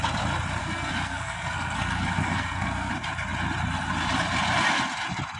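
Tractor engine running steadily as it drives a rear-mounted manure spreader that throws dried cow-dung manure across the field. The sound drops away sharply just before the end.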